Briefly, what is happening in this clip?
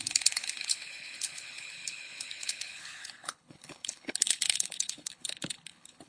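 Aerosol spray-paint can spraying base coat.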